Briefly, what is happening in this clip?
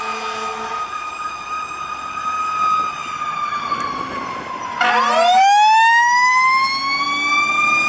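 Fire trucks' mechanical sirens: one winds down.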